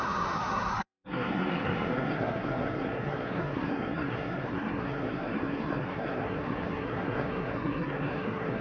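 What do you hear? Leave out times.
Steady roar of rushing water from a river waterfall.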